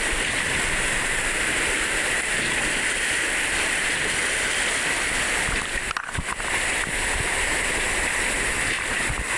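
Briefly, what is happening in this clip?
White-water river rapids rushing steadily, with water splashing against an inflatable raft and frequent short knocks and splashes.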